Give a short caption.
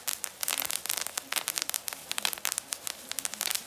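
Plastic bubble wrap squeezed and popped by hand: a rapid, irregular run of sharp pops mixed with plastic crinkling.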